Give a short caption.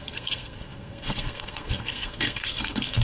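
Stiff card photo tags being flipped through by hand and set down on a wooden tabletop: scattered taps, clicks and card rustling.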